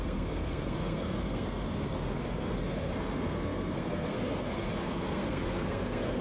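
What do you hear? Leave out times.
Propeller engine of a small jump plane in flight and wind rushing through its open door, a loud, steady noise.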